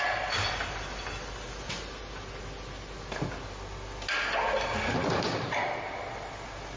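Scattered knocks, with a denser clattering run of knocks about four to five and a half seconds in.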